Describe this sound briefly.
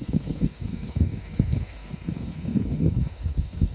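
Insects chirring steadily in a high register over a low wind rumble on the microphone.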